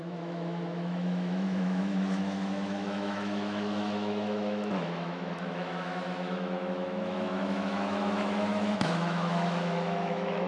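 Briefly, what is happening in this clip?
2020 Cupra Leon Competición TCR race cars' turbocharged 2.0-litre TSI four-cylinder engines accelerating hard, the pitch climbing in each gear and dropping sharply at each quick upshift of the sequential gearbox. One car pulls up through several gears.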